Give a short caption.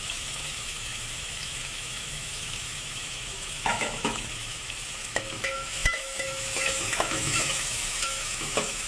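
Chopped onions sizzling in hot oil with whole spices, a steady frying hiss that starts at once as they go into the pan.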